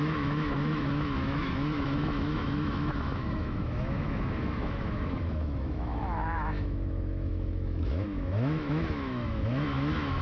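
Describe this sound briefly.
Ski-Doo Summit X 165 Turbo snowmobile's two-stroke turbocharged engine running under constantly changing throttle, its pitch rising and falling as the sled works through deep snow.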